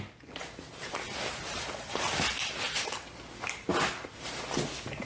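Close-miked chewing of a mouthful of pizza, with irregular wet mouth clicks and smacks.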